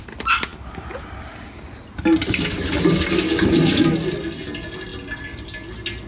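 Galden fluid poured from a plastic bottle into an empty metal tin can. The stream starts about two seconds in, runs strongest for about three seconds, then tapers off to a thin trickle.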